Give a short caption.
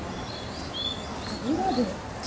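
Crow cawing.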